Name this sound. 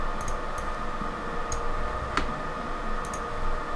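computer mouse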